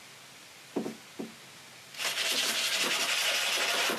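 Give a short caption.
Bristle brush scrubbing oil paint onto a stretched canvas: long stretches of rapid, scratchy back-and-forth strokes with quieter pauses between, and a few soft knocks in the pauses.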